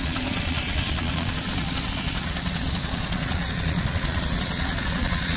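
Steady outdoor noise of wind buffeting the microphone, with a constant hiss and steam traction engines working at a distance.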